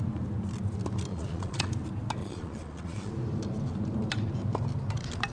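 Wheelchair tennis play on a hard court: scattered sharp knocks of a tennis ball off rackets and the court surface over a steady low rumble. There is a brief squeak near the end.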